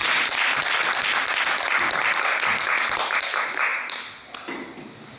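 Audience applauding, the clapping dying away about four seconds in.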